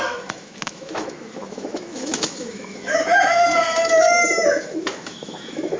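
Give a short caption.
Pigeons cooing in a loft, with low warbling calls throughout.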